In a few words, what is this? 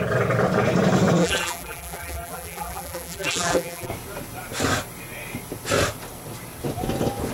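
dog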